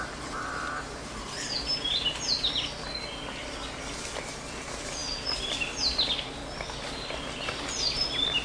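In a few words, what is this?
bird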